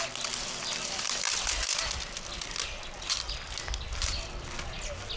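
Dry leaf strips crackling and rustling as the man wrapped in them moves, a run of sharp crinkles that is loudest about one to one and a half seconds in.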